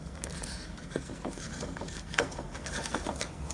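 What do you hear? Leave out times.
Hot foil retort pouch of instant pumpkin potage being handled and opened over a bowl: faint crinkling with scattered sharp clicks.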